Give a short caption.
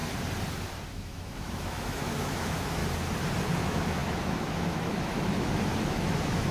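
Tammermatic T700 automatic car wash in its polishing stage, its rotating brushes working over the car.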